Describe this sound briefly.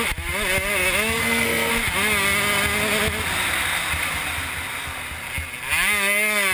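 Motocross dirt bike engine under hard riding, revving up and shifting through the gears, the pitch climbing and dropping again and again as the throttle is opened and chopped, with short drops where the rider rolls off.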